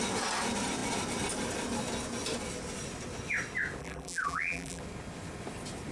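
A few short, high squeaky chirps in quick succession, the last one dipping and rising in pitch, over a steady low background noise. A brief rush of noise comes just after the start and a single click near the middle.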